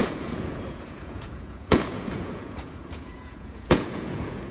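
Aerial firework shells bursting overhead: three loud bangs about two seconds apart, each trailing off in an echo, with fainter pops in between.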